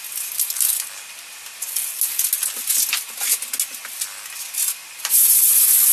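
Light crackles and taps of hands working double-sided tape on an MDF spoil board, then about a second of steady scraping hiss near the end as a slab of XPS foam is slid onto the board and pressed down.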